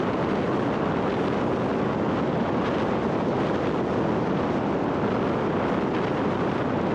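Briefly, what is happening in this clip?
Steady rushing wind and road noise from riding a scooter at a constant cruising speed, with no engine tone.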